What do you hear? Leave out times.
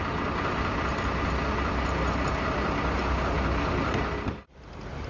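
Steady low rumble of an idling vehicle engine with general background noise.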